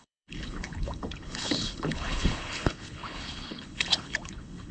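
Water lapping and sloshing against a fishing kayak's hull at sea, with a few light knocks.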